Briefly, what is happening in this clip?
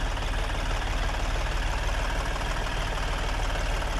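John Deere tractor's diesel engine running steadily under load as it pulls a potato planter, growing slightly louder as the tractor draws closer.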